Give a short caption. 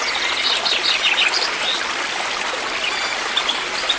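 Birds chirping, with several bursts of rapid trilling and a few short rising chirps, over a steady rushing hiss like a running stream.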